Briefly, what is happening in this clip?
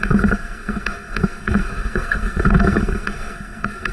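Haibike Trekking 4.0 electric bike riding over a rough sandy dirt track: irregular knocks and rattles as the bike jolts over bumps, over a steady high whine.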